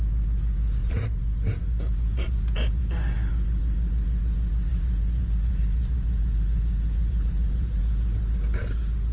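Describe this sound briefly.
Pickup truck's engine running at low speed, a steady deep rumble heard from inside the cab as the truck is reversed and driven slowly to park.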